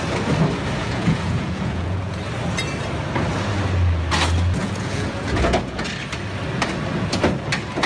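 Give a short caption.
Liebherr 974 excavator with a scrap shear crushing and tearing apart a dump truck: the excavator's engine runs steadily under load while sheet metal cracks, crunches and bangs again and again, with a few sharper cracks standing out.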